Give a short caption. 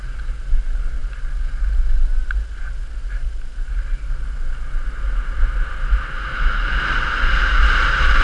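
Multirotor drone's propellers humming steadily, with heavy wind rumble on the on-board microphone.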